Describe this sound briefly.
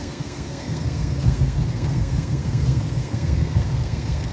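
Car driving, heard from inside the cabin.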